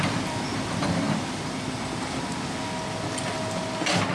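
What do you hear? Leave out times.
Komatsu PC200 hydraulic excavator running with a steady engine hum while its bucket knocks against a brick wall and rubble: about a dozen sharp knocks and crashes of bricks, scattered.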